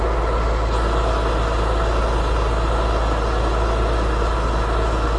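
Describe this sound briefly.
Diesel engines of heavy fire-rescue trucks running steadily, a deep rumble with no siren.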